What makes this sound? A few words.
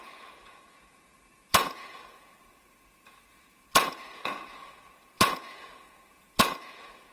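pistol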